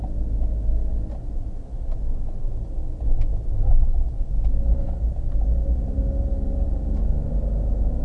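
Car driving, a steady low rumble of engine and road noise picked up by a dashcam's microphone.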